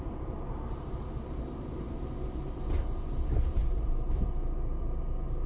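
Steady low rumble of an 18-metre MAN Lion's City NG313 articulated bus's diesel engine and Voith automatic driveline, heard from inside the passenger cabin. It grows louder about two and a half seconds in, with a brief hiss at that point.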